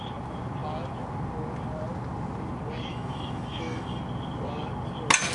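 Steady outdoor noise with faint distant voices. Near the end comes a sharp knock, then a loud metallic impact: the 1/3-scale ENUN 32P spent-fuel cask model hitting the steel puncture bar in a 1 m side puncture drop test.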